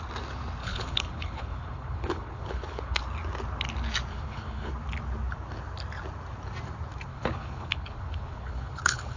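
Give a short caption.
Takis rolled tortilla chips being bitten and chewed.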